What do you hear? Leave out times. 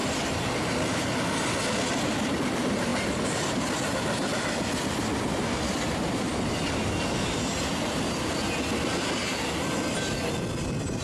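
Intermodal freight cars carrying trailers and containers rolling past close by: a steady, loud noise of steel wheels on the rails with faint high squealing.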